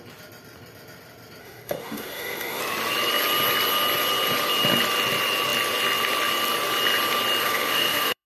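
Electric hand mixer switched on with a click about one and a half seconds in, its motor spinning up to a steady high whine as the beaters whisk raw eggs; the sound cuts off suddenly near the end.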